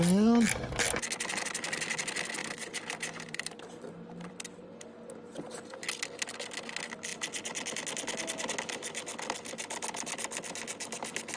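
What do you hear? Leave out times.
Hand ratchet from a Jeep's stock tool kit turning a screw into the door check strap mount: scattered clicks and taps of the tool on the fastener.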